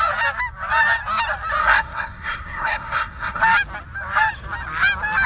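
A flock of geese honking as they circle and come in to land, many overlapping calls at once in a continuous chorus.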